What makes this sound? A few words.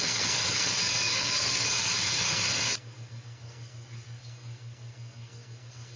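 food chopper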